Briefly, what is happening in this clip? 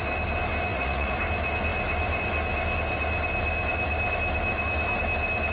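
Twin EMD diesel locomotives running, a steady deep engine rumble with two steady high-pitched whining tones over it.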